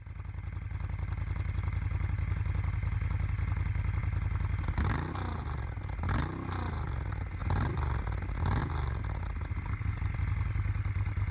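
Moto Guzzi Griso's transverse V-twin idling with an even low beat, revved in about four quick throttle blips around the middle.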